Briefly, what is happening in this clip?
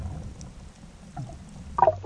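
Muffled underwater sound around a spearfisher: a low rumble of water movement, with scattered knocks and clicks from the speargun, shaft and line being handled.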